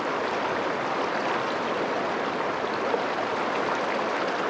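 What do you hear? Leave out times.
Shallow stream running fast over rocks: a steady, unbroken rush and burble of water.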